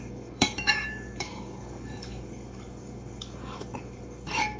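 Metal spoon clinking against a ceramic bowl a few times, sharp short ticks with a brief ring, while thick porridge is scooped, with mouth sounds of eating.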